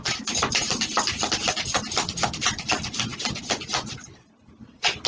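Tarot cards being shuffled by hand: a quick run of papery flicks, about eight a second, that stops about three and a half seconds in, with a few more flicks near the end.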